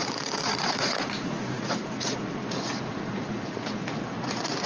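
Scissors cutting through a sheet of paper, with the paper rustling as it is handled. There is a stretch of cutting in the first second that ends in a sharp snip, a couple of clicks around two seconds in, and more cutting near the end.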